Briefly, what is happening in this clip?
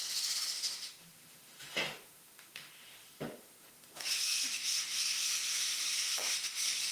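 VEX IQ robot's motors and plastic gears whirring as it drives.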